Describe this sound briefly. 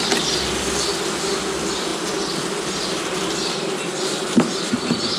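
A colony of honeybees buzzing over the open frames of a hive, a steady low hum.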